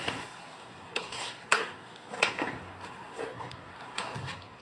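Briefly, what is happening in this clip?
Metal ladle stirring a chicken and turnip curry in a metal cooking pot, scraping and knocking against the pot's sides at irregular intervals.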